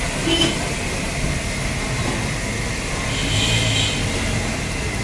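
Steady low rumble and hiss of a street chip stall's frying station, with potato chips cooking in a large pan of hot oil.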